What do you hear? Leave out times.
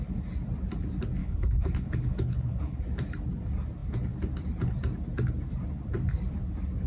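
Keys of a Canon scientific calculator being pressed in a quick, irregular run of light clicks.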